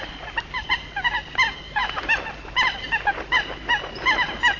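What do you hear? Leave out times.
Coots calling.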